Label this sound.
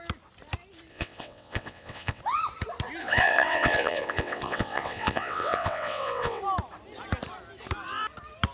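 voices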